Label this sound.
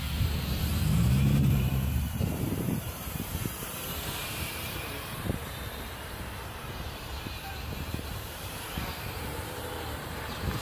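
vehicle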